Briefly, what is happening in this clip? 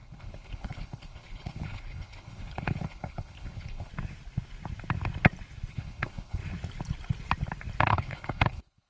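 Lake water splashing and sloshing close to a float tube, with a low rumble and scattered sharp clicks and knocks.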